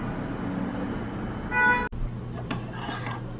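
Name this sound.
coffee machine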